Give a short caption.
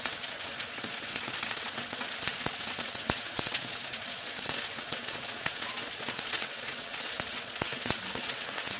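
Smashed beef burger patties sizzling and crackling in a nonstick frying pan, a steady hiss with dense small pops.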